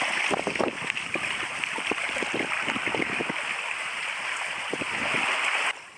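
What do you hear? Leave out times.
Small waves washing over a pebble shore, with wind on the microphone.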